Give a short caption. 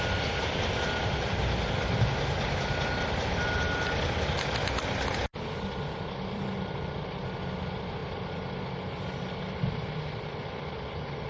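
Diesel heavy equipment (excavator and dump truck) running steadily.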